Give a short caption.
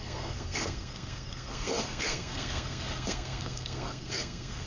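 A man sniffling through a stuffy nose from a summer cold.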